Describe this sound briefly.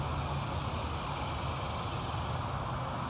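Steady low mechanical drone, like distant engine noise, with an even hiss over it and a faint high steady tone. No bird calls stand out.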